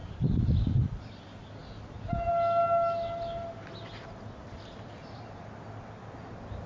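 Train horn sounding one steady blast of about a second and a half, about two seconds in, from a train approaching the level crossing. A short low rumble comes just before it.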